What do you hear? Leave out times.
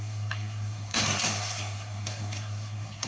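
A few light knocks and clinks of dishes and utensils being handled.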